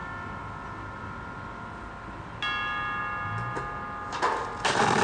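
Steel guardrail ringing with a bell-like tone after the skateboard strikes it, twice, each ring fading slowly. Near the end come a couple of knocks, then the loud, steady scraping rasp of the skateboard on the surface.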